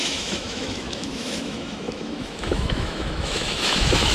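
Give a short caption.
Riding noise of an e-mountain bike on a dirt trail.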